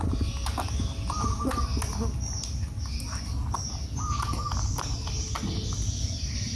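A baby macaque chewing grapes, with scattered soft clicks and mouth sounds. A short faint chirp repeats about every three seconds.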